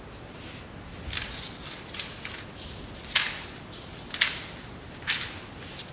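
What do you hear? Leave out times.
Handling noise.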